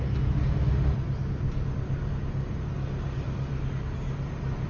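Steady outdoor rumble and hiss from the open balcony: wind and distant town traffic. It cuts off abruptly near the end.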